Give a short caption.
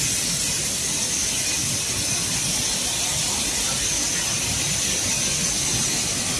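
Steady hiss and hum of the machines on an SGJ1300R lacquer sanding line running, with no breaks or impacts.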